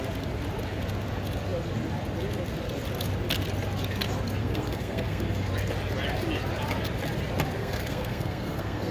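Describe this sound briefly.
Indistinct chatter of people in a large hall, with a steady low hum underneath and a few faint clicks.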